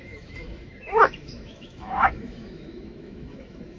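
Two short calls from pond-dwelling water frogs (Pelophylax sp.), about a second apart, over a steady low background.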